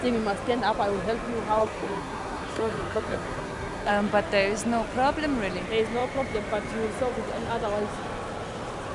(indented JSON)
{
  "title": "Park Station, Johannesburg, South Africa - you must have a permit...!",
  "date": "2006-03-07 12:16:00",
  "description": "For these recordings, I asked people in the inner city of Johannesburg, Park Station and Alexandra Township to read sentences from Nelson Mandela’s biography ‘Long Walk to Freedom’ (the abridged edition!) but translated on the spot into their own mother-tongues.\nThese are just a few clippings from the original recordings for what became the radio piece LONG WALK abridged.\nand these clippings of previously unreleased footage from the original recordings made on a borrowed mini-disc-recorder in Park Station Johannesburg…\nLONG WALK abridged was first broadcast across the Radia-Network of independent stations in January and February 2007.",
  "latitude": "-26.20",
  "longitude": "28.04",
  "altitude": "1751",
  "timezone": "Africa/Johannesburg"
}